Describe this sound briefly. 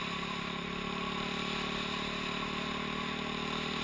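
Off-road dirt bike or four-wheeler engine running at riding speed, its pitch stepping up and down a handful of times with throttle changes, over a steady rush of tyre and gravel noise.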